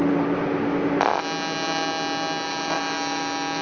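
AC TIG welding arc on aluminum buzzing steadily, struck about a second in, from an Everlast Typhoon 230 running an advanced square wave at 161 Hz. A faint steady hum comes before the arc starts.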